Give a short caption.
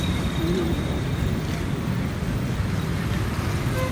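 Street traffic.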